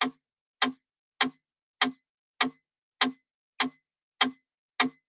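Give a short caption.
Wooden mechanical pendulum metronome ticking steadily at 100 beats per minute.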